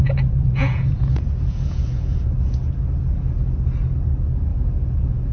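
A car's engine and road rumble heard from inside the cabin as it creeps forward in a queue: a steady low hum.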